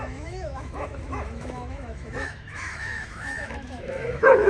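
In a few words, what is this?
dog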